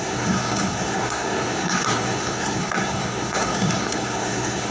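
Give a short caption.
Scattered light clicks and taps of fingers handling a replacement LCD panel and its display cable connector in an Acer Aspire One D260 netbook's lid, at irregular intervals.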